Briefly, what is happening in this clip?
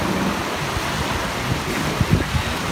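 Waves washing in the shallows and wind buffeting the microphone, with jet ski engines running out on the water.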